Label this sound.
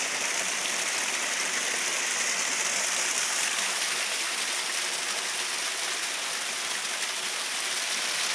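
rushing water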